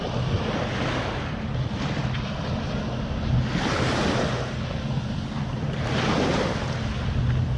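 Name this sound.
waves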